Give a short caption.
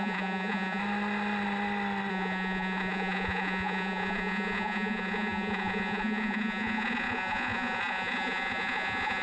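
Motorcycle engine under way, heard from the riding bike over a steady rush of wind.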